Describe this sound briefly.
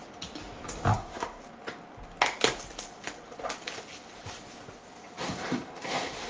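A cardboard hockey card box being slit open with a box cutter, its lid opened and the wrapped pack inside handled: scattered clicks and scrapes of cardboard.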